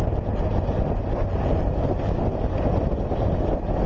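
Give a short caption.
Side-by-side UTV driving steadily on a dirt road: a constant engine drone mixed with tyre noise over gravel.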